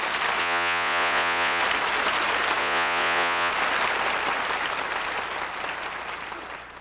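An audience applauding, the dense clapping fading out near the end.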